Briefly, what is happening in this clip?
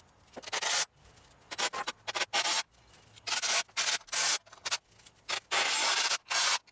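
Construction-grade lumber boards scraping and rubbing against wood as they are handled and slid into place on a loft bed frame: a run of irregular short scrapes.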